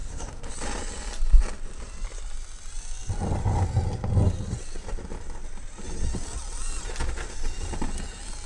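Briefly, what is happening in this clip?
Micro RC rock crawler with a brushed motor working slowly over a rock course: the motor and gears whir in short bursts as the tires scrape and scrabble on the rocks.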